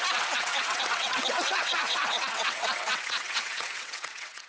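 Studio audience applauding with a patter of many hands, mixed with laughter at first, dying away near the end.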